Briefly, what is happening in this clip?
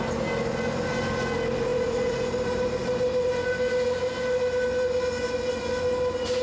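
Amtrak California passenger train led by an F59PHI locomotive rolling past on arrival, its bilevel cars giving a steady squeal of several pitches that drifts slowly up and down.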